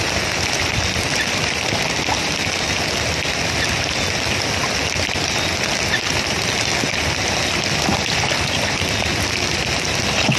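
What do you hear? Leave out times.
Shallow muddy water in a rice-paddy channel trickling.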